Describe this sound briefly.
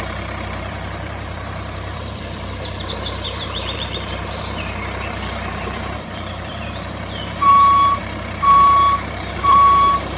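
Diesel tractor engine idling steadily.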